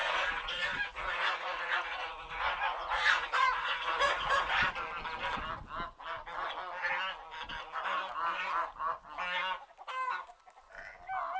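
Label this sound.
goose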